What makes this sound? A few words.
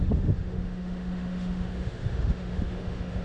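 wind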